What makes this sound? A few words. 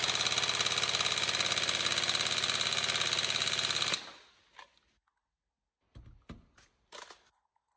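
airsoft rifle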